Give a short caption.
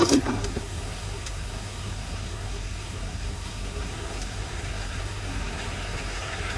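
A steady low hum.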